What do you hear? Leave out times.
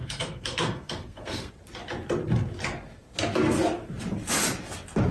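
Irregular knocks, clunks and clatter of timbers, bar clamps and hand tools being handled while a wooden sawbuck frame is assembled, with a few louder thumps.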